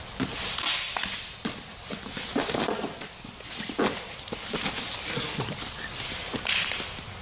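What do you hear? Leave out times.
Two grapplers rolling on foam mats.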